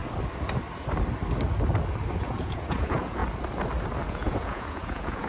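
Wind buffeting the microphone of a chest-mounted camera on a bicycle ridden fast, a steady low rumble with a few light clicks.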